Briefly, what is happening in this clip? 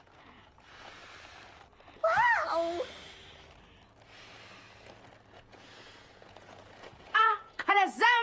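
Long breaths blown into a plastic bag through its mouth, one after another, inflating it so that it lifts a book lying on top.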